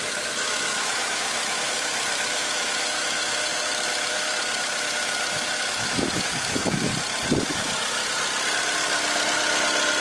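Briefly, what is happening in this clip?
Chevrolet Aveo's 1.2-litre petrol engine idling steadily, heard up close in the open engine bay.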